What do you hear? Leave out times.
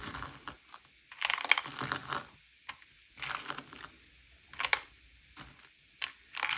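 Candy-coated M&M's chocolates clicking against one another and sliding over a molded paper plate as fingertips push and sort them: a steady run of small, irregular clicks.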